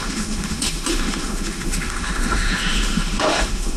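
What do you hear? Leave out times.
Pork boiling in a large metal pan over an open wood fire, bubbling and sizzling as a ladle stirs it, with a few sharp clicks.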